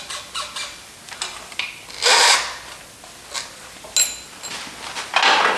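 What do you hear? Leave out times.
Short rubbing and scraping sounds, several in a row, as the loosened front fork leg of a 1975 Honda CB750 is twisted and wiggled by hand.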